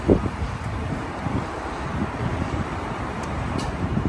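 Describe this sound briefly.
Low, uneven rumble of street traffic mixed with wind buffeting the microphone, with a few louder swells.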